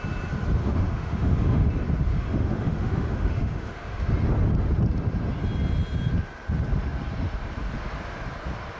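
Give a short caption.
Jet engine noise of a Japan Airlines Boeing 737-800 airliner, buried under heavy wind buffeting on the microphone: a low rumble that swells and dips in gusts, with a steady high whine running through it.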